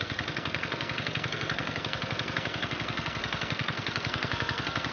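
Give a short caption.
Small engine of a Quick Capung Metal two-wheel hand tractor running steadily with a fast, even chug while it pulls a harrow through paddy mud.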